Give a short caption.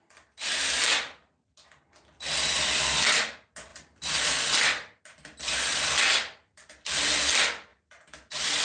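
Cordless drill/driver running the cover bolts of a bolt-together torque converter down into the aluminum cover threads, one bolt after another.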